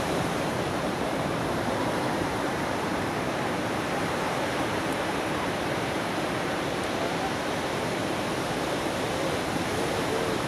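Ocean surf from a large hurricane swell breaking and washing up the beach: a steady rushing noise with no single wave standing out.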